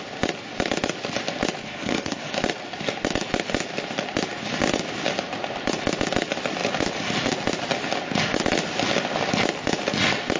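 Aerial fireworks display: a rapid, unbroken volley of sharp bangs from shots launching and bursting, several a second.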